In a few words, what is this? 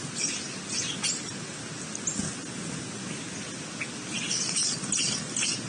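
bird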